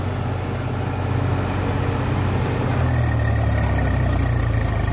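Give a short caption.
Diesel engines of two tractors, a Swaraj 744 FE stuck in slippery clay mud and a Mahindra 265 DI pulling it on a tow line, running hard under load and revving up and easing off several times as they try to haul it free.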